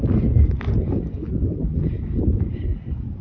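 Wind buffeting a phone's microphone in an uneven low rumble, with footsteps of someone walking on dry grass.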